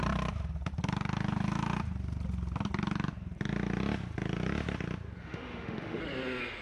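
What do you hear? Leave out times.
Vintage dirt bike engines.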